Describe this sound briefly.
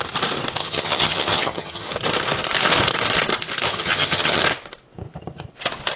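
Crinkling plastic snack-cake wrappers and light plastic clatter as wrapped snacks are handled and set into clear plastic drawer bins.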